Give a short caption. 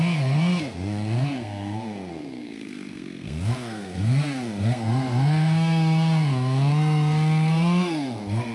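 Two-stroke chainsaw felling a teak tree, running near full throttle as it cuts into the base of the trunk.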